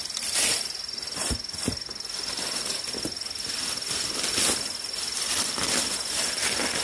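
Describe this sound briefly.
Insects chirring in one steady high note, over scattered sharp snaps and rustles of twigs, vines and brush being cut and pulled away by hand.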